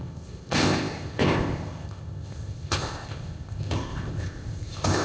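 Badminton rackets striking a shuttlecock during a fast doubles rally: about five sharp hits, irregularly spaced, each ringing on in the hall's echo.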